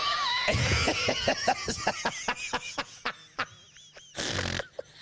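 A man and a woman laughing hard: rapid breathy pulses of laughter with high-pitched squeals, and a loud gasping burst about four and a half seconds in.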